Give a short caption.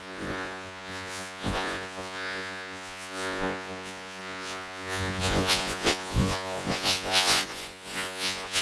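Footsteps of a hiker running uphill over rock and dry leaf litter: irregular thuds and scuffs, with knocks and rattling from the handheld camera.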